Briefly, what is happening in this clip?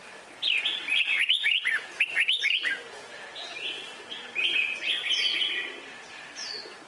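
Red-whiskered bulbul singing.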